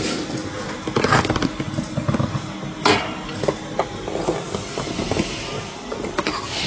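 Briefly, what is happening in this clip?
Scattered light taps, clicks and short scrapes from plastic figures and their bases being handled and set down on a tabletop, with a few sharper clicks standing out.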